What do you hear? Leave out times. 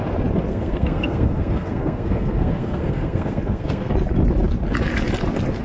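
Wind rushing and buffeting over the microphone of a camera worn by a jockey at full gallop, with scattered thumps.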